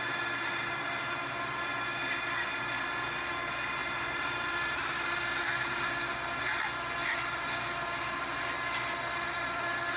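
Dremel rotary tool running steadily as it spins an ABS plastic rod against a cracked ABS dashboard piece, friction-stir welding the crack shut. A few short ticks in the second half.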